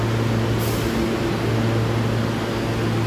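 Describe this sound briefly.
R68 subway train pulling away along the elevated track.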